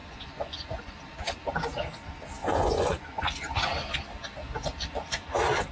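Close-miked eating: wet chewing and small mouth clicks, a louder burst of mouth noise about three seconds in, then a slurp of rice noodles near the end.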